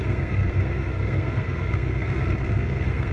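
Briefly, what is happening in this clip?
Motorcycle engine running steadily at cruising speed, heard close from a bike-mounted camera together with wind and road noise.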